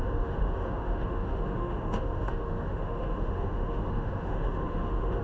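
Steady tyre and engine noise inside a car cabin cruising at about 70 km/h, with the turn-signal indicator ticking about three times a second.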